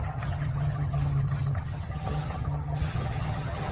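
The Mirage volcano show's eruption: a loud, steady deep rumble with a noisy hiss above it while the gas flame jets burn on the lagoon.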